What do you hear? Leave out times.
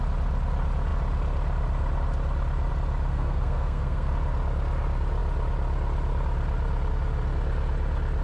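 Two-seat light aircraft's piston engine and propeller running at low power, heard from inside the cabin as a steady drone.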